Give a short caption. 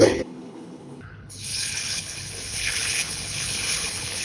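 Marinated fish steaks shallow-frying in hot oil on a tawa.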